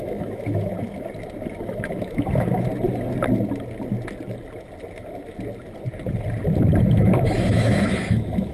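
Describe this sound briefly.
Scuba regulator breathing underwater.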